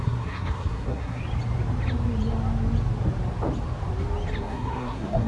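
Chickens clucking and assorted birds calling, with short chirps and calls scattered through, over a steady low background rumble.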